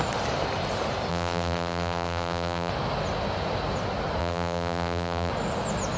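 Pyroland Giga Smoke 300 white smoke flare burning with a steady hiss, over a low rumble of wind on the microphone. A few faint, high bird chirps come in about five and a half seconds in.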